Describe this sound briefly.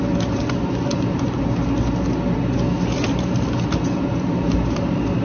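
Steady low hum of cafe equipment, with a few light rustles and clicks as a foil bag and paper invoice sheets are handled.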